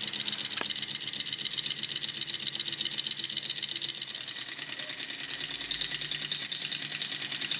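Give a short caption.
All-metal model Stirling engine with a rocking beam running steadily at speed: a fast, even mechanical ticking over a steady low hum.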